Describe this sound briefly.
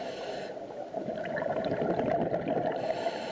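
Scuba diver breathing through a regulator underwater.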